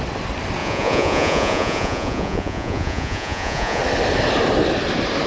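Small sea waves breaking and washing over a pebble beach in a steady rush, with wind buffeting the microphone.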